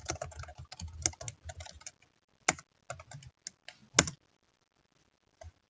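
Typing on a computer keyboard: a quick run of key clicks, then a few single presses with one louder strike a little after the middle, a pause of about a second, and a couple more taps near the end.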